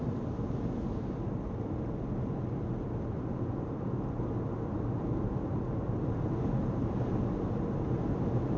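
Steady road and engine noise of a car cruising, heard from inside the cabin.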